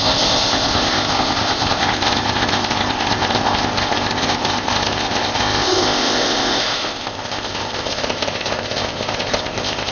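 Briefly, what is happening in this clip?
Naturally aspirated two-wheel-drive pulling truck's engine running hard through open exhaust stacks while it hauls a weight-transfer sled.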